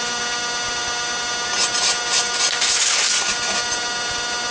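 Small brush stroking dye stain onto bare wood: a few faint swishes of bristles about two and three seconds in, over a faint steady hum.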